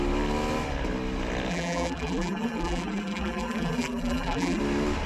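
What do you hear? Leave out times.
Honda CR500 two-stroke dirt bike engine being ridden, its note climbing and dropping again and again as the throttle is opened and the gears change.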